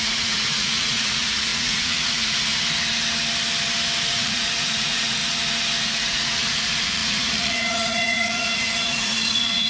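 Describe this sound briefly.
CNC router spindle turning a HeliCut / WhisperCut combination cutter at speed and milling the edge of a veneered chipboard panel: a continuous loud machining noise with a steady whine held under it.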